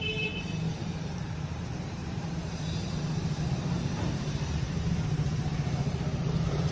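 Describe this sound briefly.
A motor vehicle's engine running steadily with a low hum that grows a little louder.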